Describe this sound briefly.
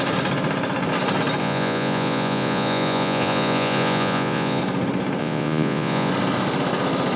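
Jackhammer running steadily: a continuous rapid hammering of construction or renovation work.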